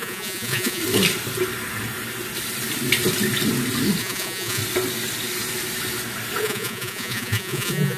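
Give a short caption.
Bathroom sink tap running steadily, with several irregular splashes as water is scooped up in the hands and splashed onto the face to rinse it.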